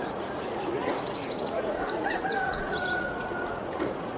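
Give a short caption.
Small birds chirping in quick high trills several times, over a faint steady background noise.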